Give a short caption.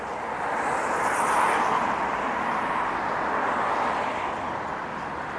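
City street traffic: cars passing one after another, their tyre and engine noise swelling and fading several times.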